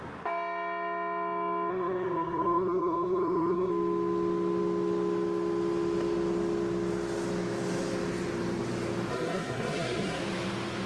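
Liberty Bell replica struck once about half a second in, a single memorial toll for a deceased veteran. The deep bell rings with several overtones: the higher ones die away within a couple of seconds and the low hum rings on.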